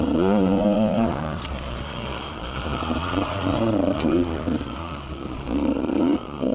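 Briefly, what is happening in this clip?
KTM 150 XC-W two-stroke single-cylinder enduro engine being ridden, its revs rising and falling.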